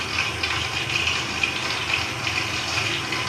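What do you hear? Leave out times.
Water running steadily from a hose: a continuous rushing hiss with a low hum underneath.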